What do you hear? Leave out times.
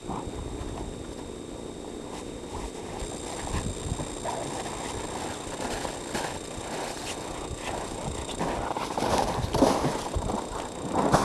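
Indistinct, muffled voices mixed with rustling and handling noise, broken by a few sharp clicks.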